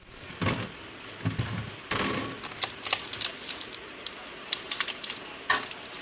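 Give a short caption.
Packaged food being handled and set on a refrigerator's plastic shelves: scattered light clicks, taps and rustles.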